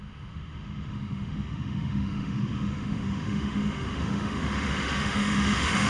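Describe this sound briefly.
Airbus A350-900's twin Rolls-Royce Trent XWB turbofans running at taxi power as the airliner approaches.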